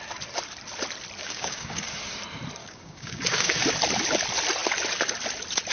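Hooked bass thrashing at the water's surface beside the boat, fighting on the line with irregular splashes; the splashing grows louder a little past halfway through.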